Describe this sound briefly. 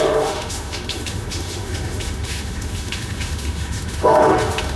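Locomotive air horn sounding a series of blasts.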